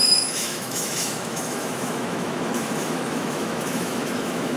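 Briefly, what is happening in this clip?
NJ Transit electric train of double-deck multilevel coaches pulling out along the platform, with a steady rumble of wheels on rail.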